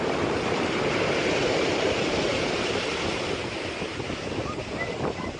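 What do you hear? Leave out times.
Rough sea surf: waves breaking and churning into foam.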